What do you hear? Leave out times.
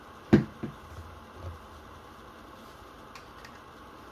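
Handling noise from a Tokyo Marui SAA.45 model revolver worked in gloved hands.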